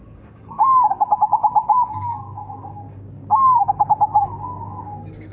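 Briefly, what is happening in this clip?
Zebra dove (perkutut) cooing.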